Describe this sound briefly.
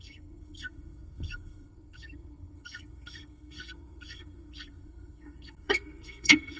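Downy peregrine falcon chick begging at a feeding.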